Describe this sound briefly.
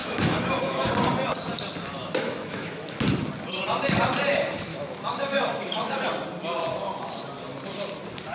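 Basketball game on a wooden gym floor: the ball bouncing and dribbling in frequent short thuds, with players' footsteps and voices calling out.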